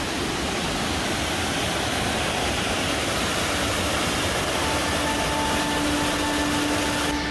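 Steady rushing roar of Burgess Falls, a large cascade waterfall. Near the end the hiss cuts off suddenly and only a duller, lower sound remains.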